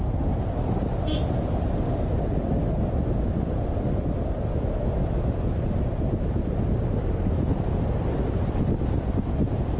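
Steady, loud wind buffeting the microphone over the low rumble of a moving car, with a brief high chirp about one and a half seconds in.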